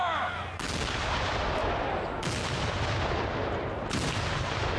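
Black-powder field cannons firing: three heavy reports about a second and a half apart, each with a long rolling echo.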